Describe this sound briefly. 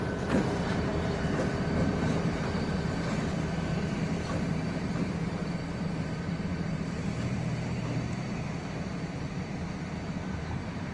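Diesel freight locomotives passing close by.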